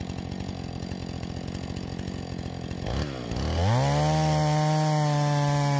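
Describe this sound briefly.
Husqvarna 445 two-stroke chainsaw with a ripping chain, running in a chainsaw mill.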